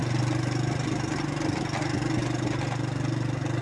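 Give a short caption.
Motorcycle engine running at an even cruising speed while riding a rough dirt track, a low drone holding one pitch, with road noise over it.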